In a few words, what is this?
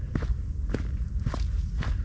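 footsteps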